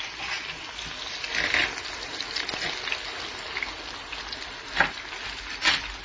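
Flour-coated zucchini rounds sizzling in hot oil in a frying pan: a steady hiss with crackles, and a few louder pops of spitting oil near the end.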